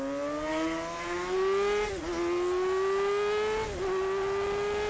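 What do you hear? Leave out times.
Sport motorcycle engine accelerating hard through the gears.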